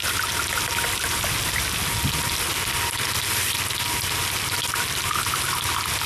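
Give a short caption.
Red wine poured from a bottle into two stemmed glasses.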